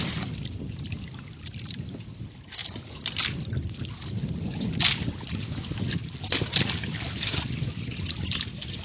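Wind buffeting the microphone over open sea, with water splashing and sloshing against the hull and outriggers of a small outrigger boat several times.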